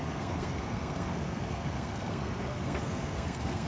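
Turmeric-marinated fish pieces frying in hot oil in a nonstick pan, a steady sizzle.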